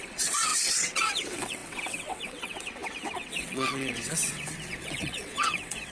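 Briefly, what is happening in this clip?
A mixed flock of chickens clucking, with young chicks peeping rapidly throughout and several louder hen calls.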